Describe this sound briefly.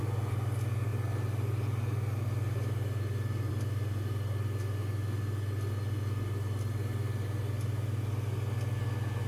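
Steady low hum of an HP MicroServer N54L and network switch running.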